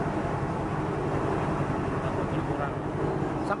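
A vehicle engine running steadily close by, an even low rumble through the whole stretch, with faint voices in the background.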